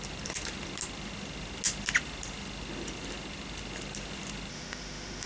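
Scattered small, sharp metallic clicks of lock-picking tools, tension wrench and pick, in the keyway of a 30 mm brass padlock, with a quick cluster of clicks in the first half and a few single ticks later.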